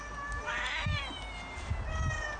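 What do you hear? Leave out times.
A cat meowing in drawn-out, wavering calls, "miyaaiaong": several long meows whose pitch bends and falls, the last one short.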